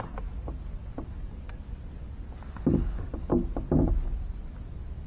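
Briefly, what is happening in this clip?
Knocks and clatter against a kayak hull, in two bouts.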